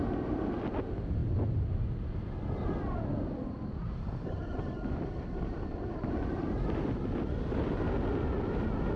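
Wind rushing over the microphone during a paraglider's descent, a steady airflow noise. A faint wavering whistle rises and falls over it at times.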